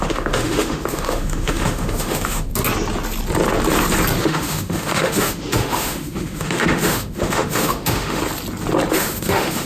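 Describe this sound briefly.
Hands kneading and squeezing shaving foam into a large soft slime, giving irregular wet squelches and crackling pops.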